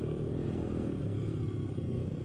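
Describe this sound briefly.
Honda CRF dirt bike's single-cylinder four-stroke engine running steadily as the bike rides along a rough dirt trail, with rattle from the bike over the ground.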